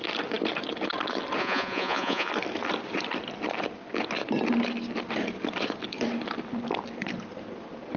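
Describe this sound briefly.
A person chewing a mouthful of chicken chow mein noodles.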